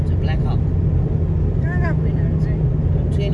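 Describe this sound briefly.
Steady low rumble of a car driving at highway speed, heard from inside the cabin, with voices talking over it.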